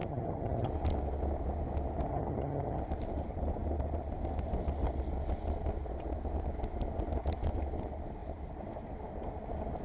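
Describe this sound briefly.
Steady low wind and rolling rumble from a camera travelling along a wet bike lane, with a few sharp clicks and rattles from bumps in the path.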